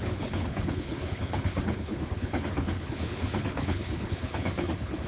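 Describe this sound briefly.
Freight train of coal cars rolling steadily past: a continuous low rumble of steel wheels on rail, with rapid, irregular clicking as the wheels pass over the track.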